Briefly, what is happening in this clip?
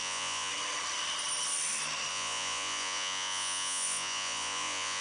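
A few clicks.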